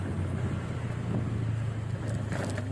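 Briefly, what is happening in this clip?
Motorcycle engine running steadily while under way.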